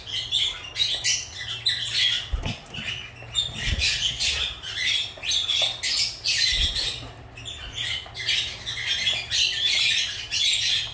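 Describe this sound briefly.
Lovebirds chattering: a continuous stream of rapid, high-pitched shrill chirps and squawks with no pauses.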